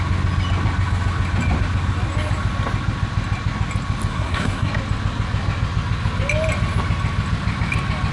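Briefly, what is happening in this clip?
An engine running steadily, with an even, fast low thudding that does not change, a faint steady high tone above it and a few scattered clicks.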